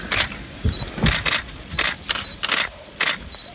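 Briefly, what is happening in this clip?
Camera shutters clicking over and over, in single shots and in quick bursts of several clicks.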